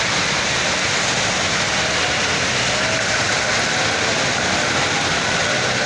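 Steady rush and splash of floodwater churned by vehicles driving through a flooded street, with engines running underneath; a motor scooter's engine note comes in near the end.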